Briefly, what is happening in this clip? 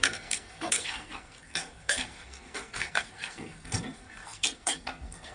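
A metal spoon clinking and scraping against an aluminium pressure cooker pot while stirring beef cubes.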